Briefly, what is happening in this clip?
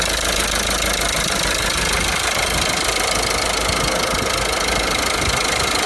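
Citroën C-Elysée engine idling steadily under the open bonnet, heard close up in the engine bay.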